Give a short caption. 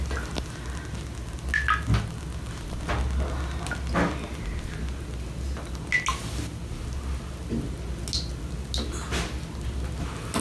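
Lush Yoga Bomb bath bomb fizzing in water: faint, scattered pops and drips of bursting bubbles over a steady low hum.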